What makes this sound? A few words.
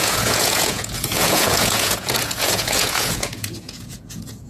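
tissue paper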